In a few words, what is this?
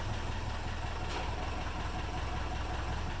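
tractor engine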